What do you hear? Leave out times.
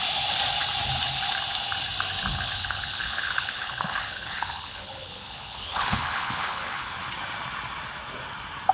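Milk tea hitting a red-hot clay pot, hissing and boiling up at once as it flash-boils on the glowing-hot clay.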